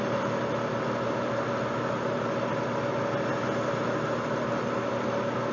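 A large Jet lathe running steadily with its chuck spinning. It makes an even machine hum and hiss, with a few steady whining tones held throughout.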